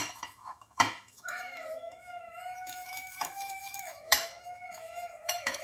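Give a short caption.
Metal fork whisking a flour-and-water batter in a glass bowl: rapid clinks of the fork against the glass.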